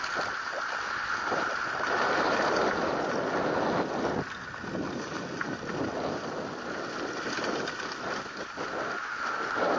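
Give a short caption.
Wind rushing over the microphone of a mountain biker's action camera during a descent on a snowy track, mixed with tyre noise and the jolts of bumps.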